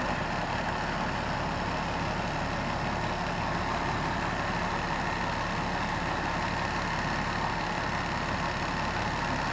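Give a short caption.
School bus engine idling steadily.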